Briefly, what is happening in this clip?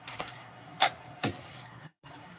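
Electric sewing machine stitching around a small bookmark. It runs in short spurts.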